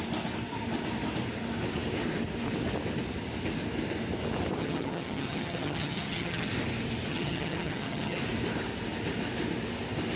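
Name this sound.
freight train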